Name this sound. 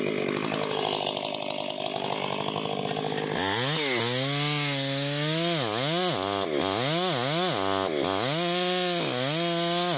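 chainsaw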